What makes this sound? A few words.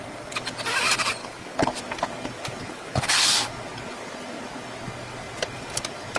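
drill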